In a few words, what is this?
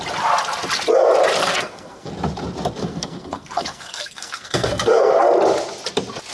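water splashing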